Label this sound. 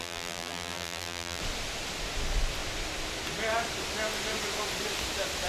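outdoor ambience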